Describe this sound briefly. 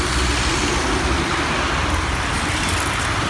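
Steady low rumble of a four-engine Airbus A340-313 jet airliner (CFM56 turbofans) climbing out after takeoff.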